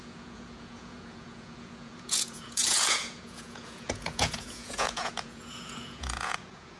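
Handling clatter: light metallic clinks as a steel tape measure comes off a power adapter's metal prongs, then a few knocks as the plastic adapter and the switch's metal case are handled on a table. The loudest clatter comes about two and a half seconds in.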